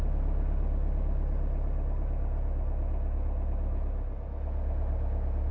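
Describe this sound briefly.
Narrowboat's diesel engine running steadily at slow cruising speed, a deep steady sound.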